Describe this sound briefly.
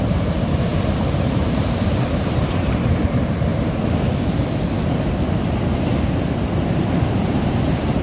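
Muddy floodwater of a swollen river rushing and churning steadily around tree trunks and debris.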